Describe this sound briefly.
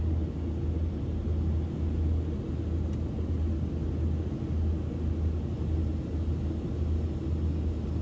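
Steady cabin noise of an Embraer 145 regional jet on descent: a low drone from its rear-mounted Rolls-Royce AE 3007 turbofans, mixed with airflow over the fuselage.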